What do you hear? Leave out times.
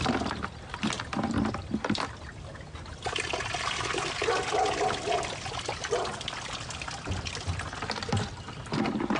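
Shallow ditch water splashing and trickling as a plastic bucket is dipped and water is scooped and poured.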